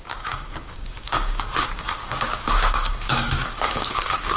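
Scissors cutting into a plastic bubble mailer, then hands tearing it open, with the plastic crinkling in an irregular run of sharp crackles.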